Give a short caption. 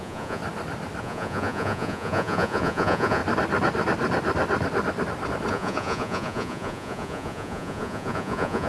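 Black pencil scratching rapidly back and forth on paper, shading a dark area with dense strokes. It comes in several bouts broken by short pauses.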